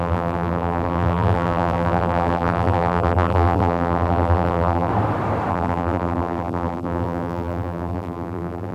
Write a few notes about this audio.
Clapping was less today. But the quietness of the street is remarkable. PCM D100 from the balcony.